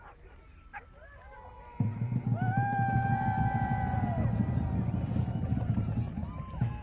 Carneval, masopust
Masopust celebration with sheep flock